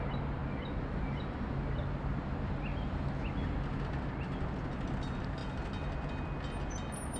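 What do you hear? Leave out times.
Norfolk Southern train rolling past, a steady rumble of rail cars on the track with a faint low hum.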